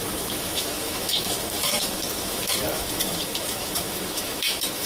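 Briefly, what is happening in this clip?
Hot oil crackling faintly around breaded potato-and-cheese balls deep-frying in a pan. A few sharper clicks come from metal tongs as the balls are turned.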